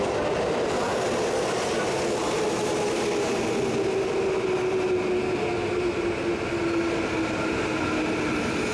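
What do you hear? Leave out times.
Tokyo Metro 15000 series electric train with Mitsubishi IGBT VVVF inverter control, running through the station under braking. Its inverter-motor whine falls slowly in pitch over a steady rumble of wheels on rail.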